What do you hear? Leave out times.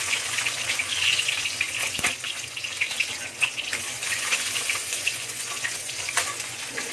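Pieces of kalibaush fish frying in hot oil in a metal kadai, a steady crackling sizzle, with occasional scrapes and clinks of a steel spoon and spatula against the pan as the pieces are lifted out.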